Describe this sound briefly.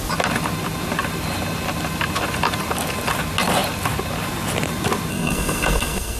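Light clicks and taps of hands handling a plastic gas can and fuel line.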